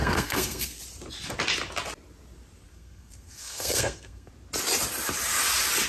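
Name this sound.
record sleeve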